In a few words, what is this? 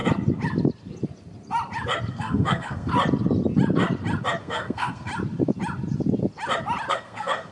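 dog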